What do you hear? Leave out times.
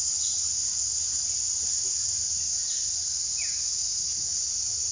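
Steady high-pitched insect chorus, unbroken throughout. A few faint short whistled calls sound now and then over it.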